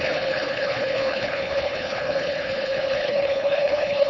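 Motor of a motorized fire tornado rig running with a steady, unchanging whine as it spins the screen cylinder around the burning pan.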